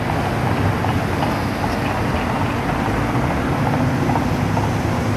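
Road traffic: cars driving slowly past, a steady low rumble of engines and tyres.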